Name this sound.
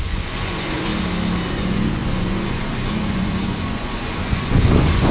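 power drill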